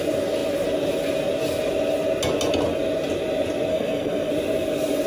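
Food frying and being stirred in a wok over a steady roar, with a few sharp metal clanks about two seconds in.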